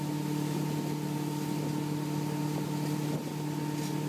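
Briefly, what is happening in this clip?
Motorboat engine running at a steady pitch while towing a wakesurfer, over a hiss of wind and water.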